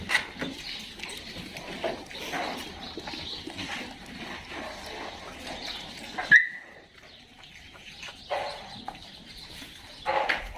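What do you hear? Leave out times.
A group of dogs making scattered short barks and yelps.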